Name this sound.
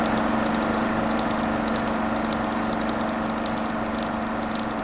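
motor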